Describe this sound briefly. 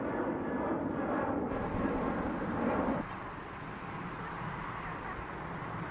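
Jet noise from a Boeing 737-800's CFM56 engines climbing out after takeoff.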